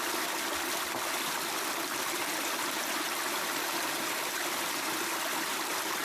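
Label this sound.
running water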